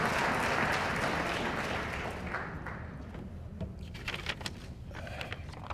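Audience applauding, dying away about halfway through, followed by a few stray claps.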